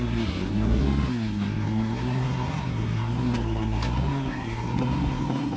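Can-Am Maverick X3 side-by-side's turbocharged three-cylinder engine revving up and down in repeated throttle blips, about one rise and fall every second or so, as it crawls up a rock ledge under load.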